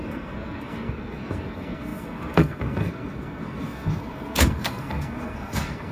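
Interior running noise of an R160B subway car pulling into a station: a steady rumble broken by three sharp clanks, the loudest about two and a half seconds in, the others near the end.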